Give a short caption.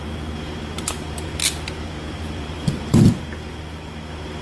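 Hand crimping tool squeezing a spade connector onto a wire, giving a few short sharp clicks.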